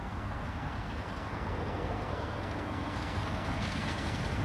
Limerick City, Co. Limerick, Ireland - Western entrance to Ted Russel Park
waiting for World Listeners in Limerick to arrive. Road traffic noise from Condell road, propeller aircraft, industrial noise from across River Shannon.
18 July 2014, 13:40